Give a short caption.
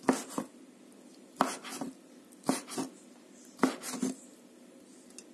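Kitchen knife chopping salted herring into cubes on a wooden cutting board.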